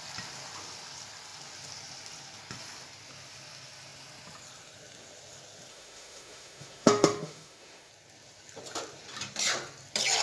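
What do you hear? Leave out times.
Grated carrot and radish with green chillies sizzling in hot mustard oil in an aluminium kadai.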